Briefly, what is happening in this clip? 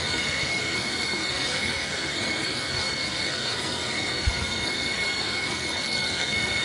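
Jet airliner's engines running loud, a steady rushing roar with a high whine held on several steady tones.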